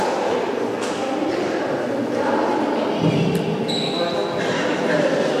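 Sports hall ambience between quarters of a basketball game: many people talking in a reverberant gym, with basketballs bouncing and a few sharp knocks near the start.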